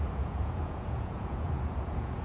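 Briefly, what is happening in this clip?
Steady low rumble of a Canadian Pacific and two Union Pacific diesel locomotives moving away in the distance.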